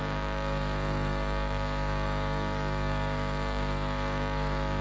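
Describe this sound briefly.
Steady electrical mains hum with a buzz of many even harmonics, unchanging throughout.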